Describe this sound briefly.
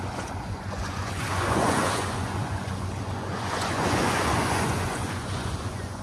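Small ocean waves lapping and washing up a sandy beach.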